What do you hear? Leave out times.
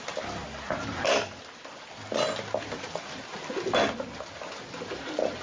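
Kitchen utensils and pots clinking and knocking at irregular intervals, as in food being handled and stirred.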